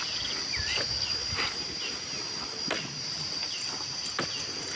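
Steady high-pitched insect chirring from crickets, with a few faint chirps in the first second. Two sharp clicks about three and four and a half seconds in are the loudest sounds.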